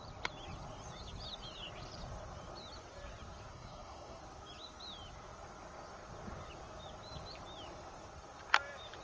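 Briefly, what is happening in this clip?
Small birds chirping repeatedly in short, quick calls over a low, steady rumble.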